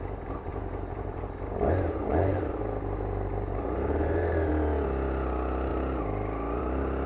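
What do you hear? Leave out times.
Yamaha YZF-R6 600 cc inline-four engine pulling the motorcycle along at street speed.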